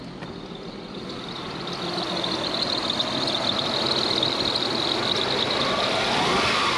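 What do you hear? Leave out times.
Toyota 1UZ-FE V8 running on its new fuel pump.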